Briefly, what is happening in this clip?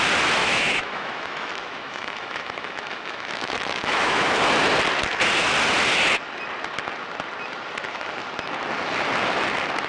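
Scuba diver's breathing heard underwater.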